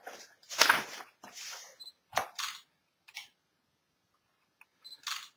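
Book scanner cameras firing for a laser-lit capture: short high beeps and a string of shutter clicks and brief mechanical whirs, with short silent gaps between them.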